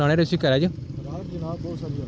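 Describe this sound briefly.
Cattle mooing in a run of short calls, the pitch bending up and down on each.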